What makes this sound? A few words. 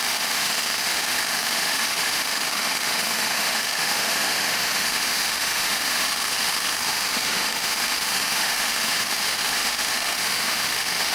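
excavator engine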